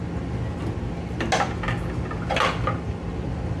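Two short metallic clicks, about a second apart near the middle, from cables and connectors being handled against the sheet-metal chassis of a Dell PowerEdge T310 server, over a steady low hum.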